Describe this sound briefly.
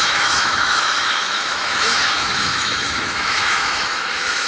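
Test drone in flight under full payload, a steady rotor and motor noise that swells and eases slightly.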